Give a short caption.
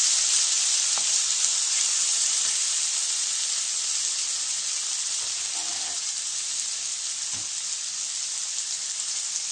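Boneless chicken pieces sizzling in hot oil in a pan, with a wooden spatula scraping as they are stirred and flipped.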